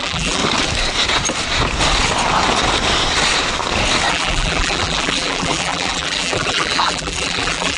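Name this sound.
mountain bike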